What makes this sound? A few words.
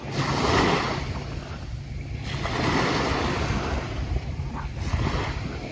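waves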